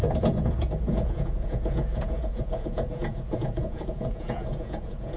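A screwdriver undoing a screw in a car's plastic rear trim panel: many small clicks and scrapes. Under them runs a steady low rumble.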